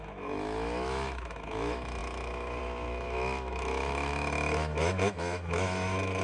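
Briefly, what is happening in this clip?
Suzuki RM60 two-stroke single-cylinder dirt bike engine running under way, its pitch rising and falling as it revs.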